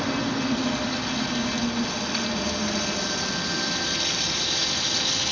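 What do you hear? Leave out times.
Rimfire 2400 kV brushless electric motor and propeller of a homemade RC snowmobile running, a steady hum over a noisy rush.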